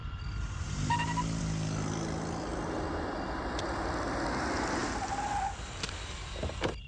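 A car approaching with its engine running, the engine and road noise growing to their loudest about five or five and a half seconds in, then cutting off suddenly near the end.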